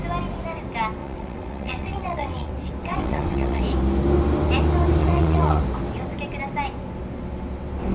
Japan, Fukuoka, Kitakyushu, Wakamatsu Ward, Honmachi, 若松渡場 - Noisy Ferry Crossing
A short passenger ferry crossing from Wakamatsu to Tobata.